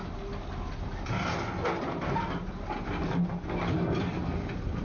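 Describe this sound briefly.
O&K wheeled hydraulic excavator working: its diesel engine runs steadily and surges again and again under hydraulic load, with clanks and scrapes of the steel bucket as it digs into the earth and swings toward the dump truck.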